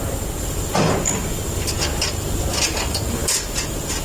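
A few light clicks and knocks from parts and tools being handled on an engine stand, the sharpest about a second in.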